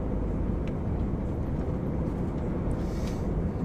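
MAN TGX semi-truck's diesel engine and road noise heard from inside the cab while driving, a steady low rumble. A short hiss comes about three seconds in.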